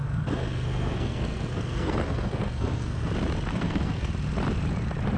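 Motorcycle riding at a steady pace, heard from the bike itself: a steady engine hum under loud wind and road noise.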